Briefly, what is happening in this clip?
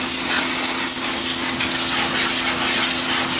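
Pressure washer running with a steady hum while its jet hisses against a lawn mower's plastic and metal deck.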